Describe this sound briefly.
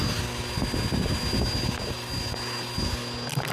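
Bissell vacuum running with a steady hum and a high whine.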